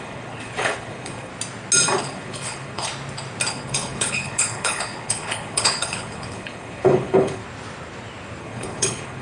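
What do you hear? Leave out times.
Stainless-steel chopsticks and a spoon clinking and scraping against a glass bowl of rice.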